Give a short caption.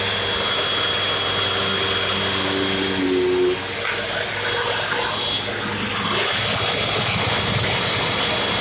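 Hoover Rewind upright vacuum cleaner running steadily with a constant high whine as it is pushed over carpet to suck up pieces of soft black licorice.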